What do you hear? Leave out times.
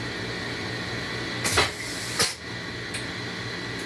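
NOVA push-button warm-air hand dryer.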